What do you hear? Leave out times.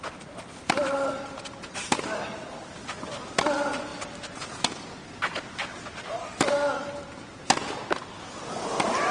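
Tennis rally.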